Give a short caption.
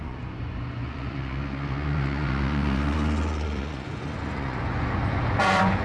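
Road traffic with lorries and cars passing, their engines running.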